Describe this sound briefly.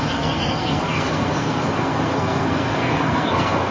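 Steady drone of distant propeller-plane engines overhead, the skywriting aircraft, with small birds chirping now and then.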